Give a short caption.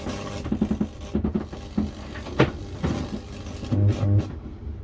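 High-voltage fractal (Lichtenberg) burner sizzling and crackling as the current arcs through wet cedar, over a faint steady electrical hum.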